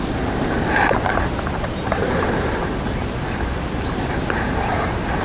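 Fishing tackle being handled: a handful of small sharp clicks and knocks from a telescopic rod and its reel, a few close together about half a second in and single ones later, over a low steady background rumble.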